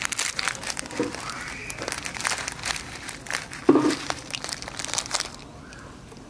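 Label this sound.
crinkling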